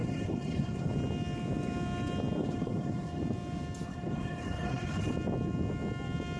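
A horn held on one steady note, over a low rumble and wind noise on the microphone, as the tanker slides into the water at its launch.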